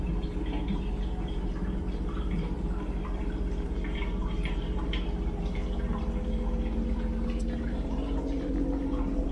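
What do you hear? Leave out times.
Hot spring water running from a wooden spout into a ceramic bathtub, a steady trickle and splash with many small drips, over a constant low hum.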